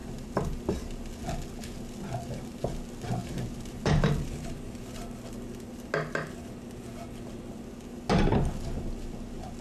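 Fried rice sizzling in a nonstick pan over a gas flame, stirred and scraped with a wooden spatula and tossed in the pan, with two louder clatters about four and eight seconds in.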